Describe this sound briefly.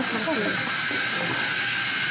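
Children's voices over a steady hiss: brief chatter.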